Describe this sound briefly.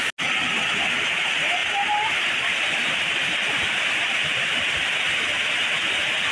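Waterfall pouring over rock into a pool, a steady rushing hiss.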